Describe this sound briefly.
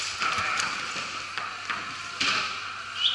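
Several knocks and scrapes of luggage cases being handled on a concrete floor.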